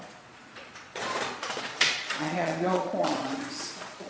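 Paper rustling on a table with a sharp tap about two seconds in, followed by a short stretch of quiet speech.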